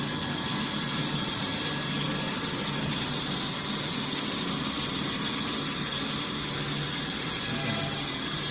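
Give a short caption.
Large toilet-paper roll cutting machine running: a steady, continuous mechanical noise with a constant high whine.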